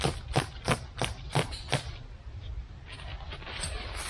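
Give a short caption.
A tent peg being hammered into hard ground.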